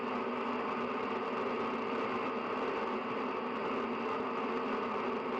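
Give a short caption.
Bathroom exhaust fan running steadily: an even, unchanging whir of moving air with a low motor hum.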